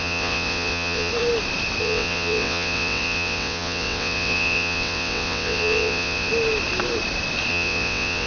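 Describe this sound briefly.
Night insects, crickets, keep up a steady high trill.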